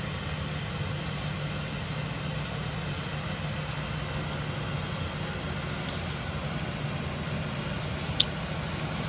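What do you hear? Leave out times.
Steady low hum of a vehicle engine idling.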